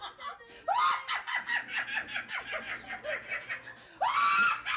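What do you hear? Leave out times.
A woman laughing hard in rapid, high-pitched pulses.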